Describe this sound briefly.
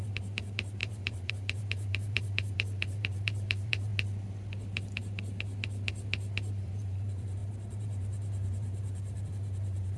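Faber-Castell Polychromos coloured pencil scratching across smooth hot-press watercolour paper in short flicking strokes.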